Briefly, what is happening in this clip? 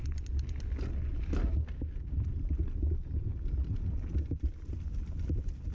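Wind rumbling on the microphone of a mountain bike riding down a dirt singletrack, with tyres rolling on the dirt and the bike rattling and clicking over bumps.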